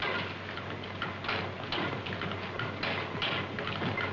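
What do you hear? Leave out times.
Diesel's first experimental engine of 1893 turned over by a drive belt rather than under its own power.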